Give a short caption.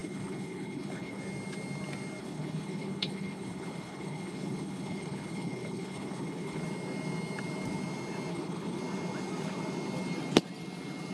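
Cabin noise inside a McDonnell Douglas MD-88 airliner, its rear-mounted Pratt & Whitney JT8D jet engines growing steadily louder with a rising whine as they spool up for takeoff.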